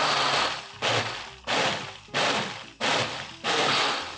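KitchenAid countertop blender pulsed in short bursts, chopping frozen strawberries: one long run of the motor that stops about a second in, then about six quick pulses, each starting sharply and dying away.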